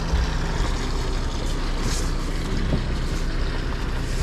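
Twin engines of a 60-foot motor yacht idling, a steady low rumble.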